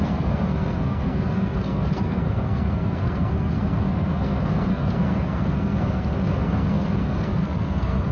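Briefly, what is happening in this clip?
Jaguar police car driving at medium speed in town, heard from inside the cabin: a steady engine and road drone whose pitch rises and falls as the car speeds up and eases off.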